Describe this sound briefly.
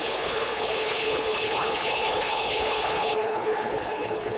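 Bissell BigGreen Commercial BGCC28 wide-area vacuum running at full speed just after being switched on: a steady motor whine over the hiss of rushing air. Its brushroll is set too high, so it is making poor contact with the cut-pile carpet.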